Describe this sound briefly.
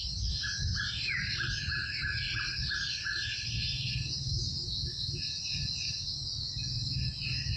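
Outdoor insect chorus.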